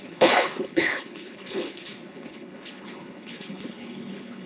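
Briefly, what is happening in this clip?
A person coughing.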